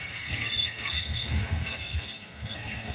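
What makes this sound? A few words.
freight train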